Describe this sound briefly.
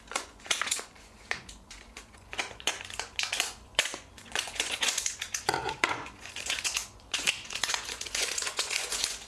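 Plastic food packaging crinkling and rustling as cupcakes are taken from their wrappers and bag and set on a table, with light taps of items being put down.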